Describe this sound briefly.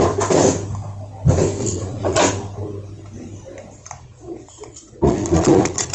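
Hands handling the plastic parts of a tablet holder and its cardboard box: irregular clicks, knocks and rubbing in bursts, with short pauses between them.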